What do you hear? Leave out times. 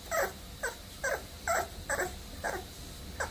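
Bulloxer mix puppy whimpering.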